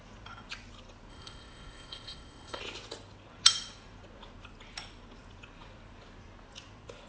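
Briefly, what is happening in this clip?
Close-miked mukbang eating: a woman chewing a mouthful of rice and chicken, with wet mouth sounds and a handful of sharp smacks and clicks.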